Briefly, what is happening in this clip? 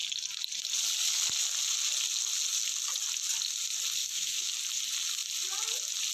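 Food frying in hot oil in a steel kadai.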